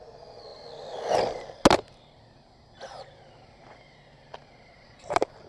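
A 1/18-scale HPI Mini Recon electric RC truck drives up to the camera on a gravel road, its motor whine swelling and falling in pitch as it closes in. About one and a half seconds in it hits the camera with a sharp double knock, the loudest sound here. A smaller whine passes near the middle, and another sharp knock comes near the end.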